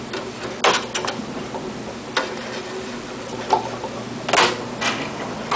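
A few scattered sharp clicks and light knocks of metal parts being handled as the moistening roller and its bracket are taken out of an envelope sealer, the loudest about four and a half seconds in.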